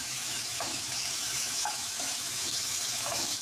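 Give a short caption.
Chicken pieces sizzling as they fry in oil with sliced onion and garlic in a pan, a steady hiss with a spatula scraping and clicking against the pan now and then.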